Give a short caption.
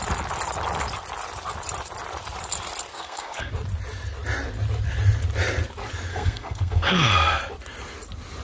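Labrador retriever panting hard as it runs on a leash alongside a bicycle, over steady wind and tyre noise.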